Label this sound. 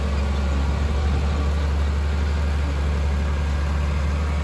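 diesel engine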